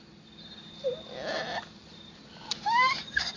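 A toddler's brief high-pitched babbling: a soft sound about halfway through, then a rising squeal near the end, just after a sharp click.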